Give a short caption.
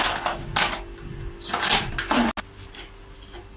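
Utensils clinking against metal bowls and dishes.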